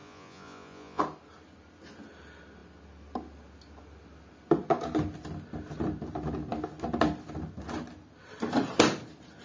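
Plastic knocks and rattles of handling at a washing machine's detergent drawer while washing powder is tipped in, busiest from about four and a half seconds in. Near the end the plastic drawer of a Beko front-loading washing machine slides shut with a double clack, the loudest sound.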